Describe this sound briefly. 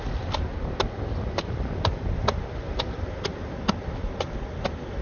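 Fast-flowing river rushing steadily over stones.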